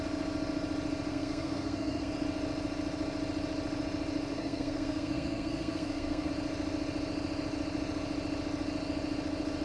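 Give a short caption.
A motor-driven machine running at a constant speed, giving a steady, unchanging hum.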